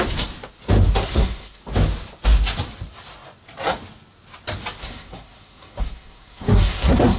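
Scattered bumps and knocks, a thud every second or so and a louder cluster near the end, of someone getting up from a desk and moving about a small room to deal with a ringing phone, picked up by the desk microphone.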